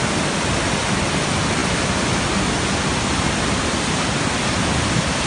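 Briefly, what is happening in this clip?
Running water of the Mississippi River: a steady, dense rush of water noise that does not change.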